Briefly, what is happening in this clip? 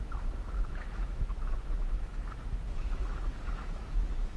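Canoe paddle strokes in lake water.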